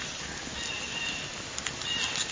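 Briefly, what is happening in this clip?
Small wood fire in a dug-out Dakota fire pit crackling and popping with frequent sharp snaps.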